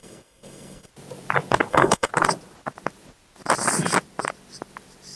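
Scratchy, crackling bursts of noise on a breaking-up video-call audio line, three in all, with brief dropouts in the background hiss. The presenter's voice is cutting out over the connection.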